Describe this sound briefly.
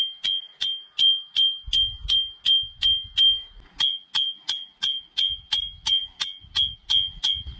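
A Mora Companion HD stainless-steel knife chops repeatedly at an upright iron rod.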